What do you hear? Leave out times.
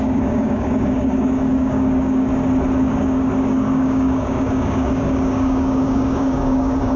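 Steady jet engine and airflow noise inside an F-16 cockpit in flight, with a constant low humming tone running under it.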